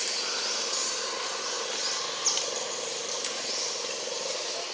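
Steady outdoor ambience: a continuous buzzing drone with a fine rapid pulse, with a few faint high chirps and soft clicks over it.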